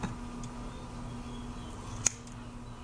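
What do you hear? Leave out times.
Scissors snipping through curly hair.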